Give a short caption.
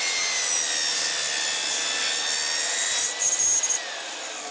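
Makita LS0714L slide compound mitre saw running, its blade cutting through a skirting board at a 45-degree bevel.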